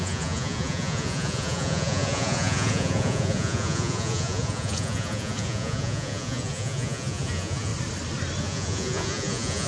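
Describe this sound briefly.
Wind rumbling on the microphone outdoors.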